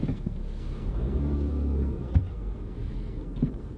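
Car running, heard inside the cabin: a low engine and road rumble that swells for about a second in the middle, with a single sharp knock just after two seconds.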